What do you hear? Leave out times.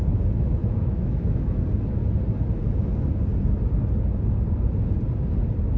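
Steady low road and engine rumble of a car driving at highway speed, heard from inside the cabin.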